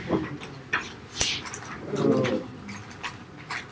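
A single sharp tap about one and a half seconds in, made to get the camera to focus on the board. Fainter clicks and a short low hum of a voice come a little later.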